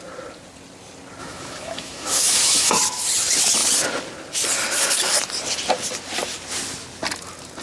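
Handling of a long carbon fishing pole as it is pulled back in: rustling and scraping after a quiet start, with one sharp click about two and a half seconds in and a few lighter knocks after it.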